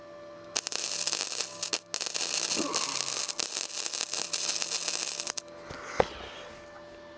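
Electric arc welding on the steel roof-rack bracket: a dense crackle lasting about five seconds, with a brief break near two seconds, as the bracket is welded fast. Then a single sharp knock, over a steady electrical hum.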